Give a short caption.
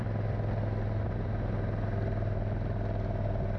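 Suzuki Intruder 1400's V-twin engine running steadily as the motorcycle is ridden along the road, a constant low drone with little change in pitch.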